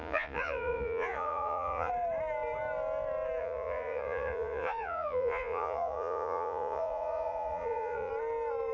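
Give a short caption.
Three dogs howling together in chorus, long overlapping howls held at different pitches.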